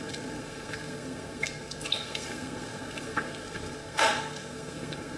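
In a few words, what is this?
pouring liquid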